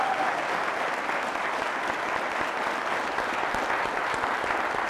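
A crowd of people clapping and applauding steadily.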